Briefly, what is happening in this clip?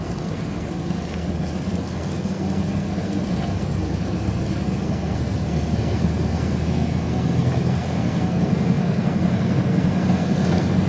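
PAZ-32054 bus engine and drivetrain under way, heard from inside the passenger cabin.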